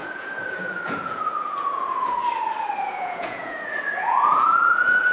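Emergency vehicle siren on a slow wail: one long falling sweep, then a quick rise back up about four seconds in, where it holds high and gets louder. A few soft knocks from grappling on the mats sound underneath.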